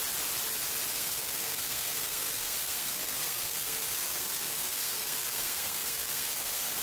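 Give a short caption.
Loud, steady static hiss, brightest in the treble, with a faint steady tone underneath.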